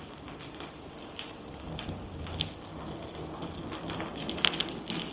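Rain falling, a steady hiss with scattered sharp ticks of drops landing close by, the sharpest about four seconds in.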